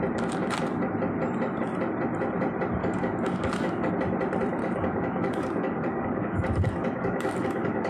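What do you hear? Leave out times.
Plastic windmill cube puzzle being turned by hand, its layers clicking and clacking irregularly over a steady background hum.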